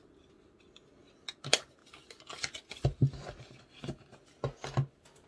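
Small cardboard cosmetics box and its wrapping being handled and opened: a run of sharp clicks and snips with a few duller knocks, starting about one and a half seconds in.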